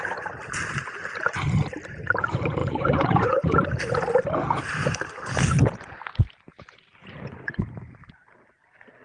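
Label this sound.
water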